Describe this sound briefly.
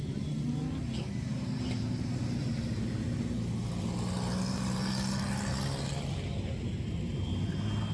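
Speedway race car engine on a dirt track, rising in pitch as it accelerates and falling back as it lifts off, again and again.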